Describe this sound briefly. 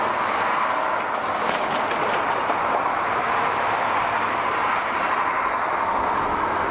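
Truck engine and fuel-dispensing pump running steadily while fuel is metered out of a military fuel tanker.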